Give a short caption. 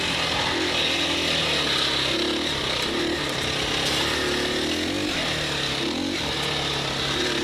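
KTM 350 EXC-F dirt bike's single-cylinder four-stroke engine running under way, its revs rising and falling with throttle and gear changes.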